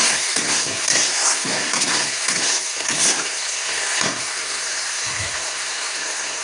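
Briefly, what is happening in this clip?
Tomato masala with fried potatoes sizzling in a metal kadai while a metal ladle stirs it, scraping and clinking irregularly against the pan.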